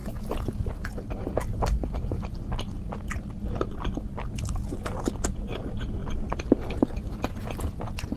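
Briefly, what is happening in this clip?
Close-miked mukbang eating of luchi and meat curry by hand: steady chewing and lip-smacking, a constant run of short wet clicks, with fingers tearing the soft puffed luchi and working it through the curry.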